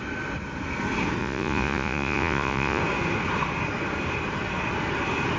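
Virgin Trains high-speed passenger train passing at speed: a steady rush of wheels on rail and air, building about half a second in and then holding loud, with a faint high steady tone over it.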